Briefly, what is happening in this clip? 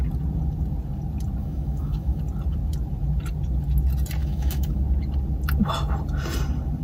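A person chewing seasoned Taco Bell fries with the mouth closed, with many small wet mouth clicks, over a low steady hum.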